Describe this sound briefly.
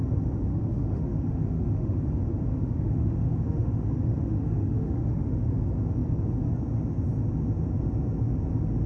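Steady cabin noise of a Boeing 737 MAX 9 in descent, heard inside the cabin at a window seat over the wing: a low rumble of airflow and its CFM LEAP-1B engines, with a faint high whine on top.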